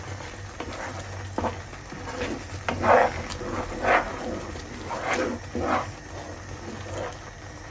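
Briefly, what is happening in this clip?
Wooden spoon stirring a thick tomato-and-pepper sauce in a frying pan: irregular scrapes and soft knocks against the pan in bunches.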